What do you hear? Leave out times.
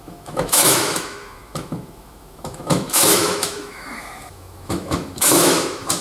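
Makita cordless nailer firing nails through a timber dado rail into the wall.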